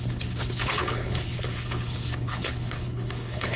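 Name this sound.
paper pages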